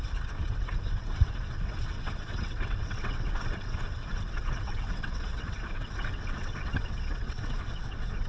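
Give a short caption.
Hooves of a six-horse Percheron hitch clopping on dry dirt as the team pulls a wagon, over a steady low rumble.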